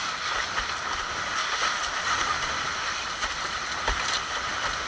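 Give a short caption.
Wind rushing over the microphone and water hissing and slapping under a windsurf board sailing fast through choppy water.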